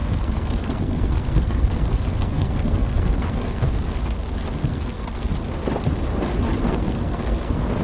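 Rain pattering on a truck's windshield and roof, heard from inside the cab, over the low rumble of the truck driving on a wet, muddy dirt road.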